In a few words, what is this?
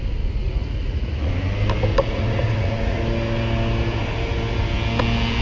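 hum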